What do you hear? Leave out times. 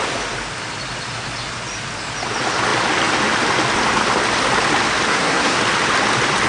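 Steady rush of running water, like a stream, with no distinct events.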